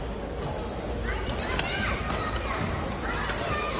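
Badminton doubles rally in a sports hall: a few sharp racket hits on the shuttlecock over steady hall noise, with voices calling out from about a second in.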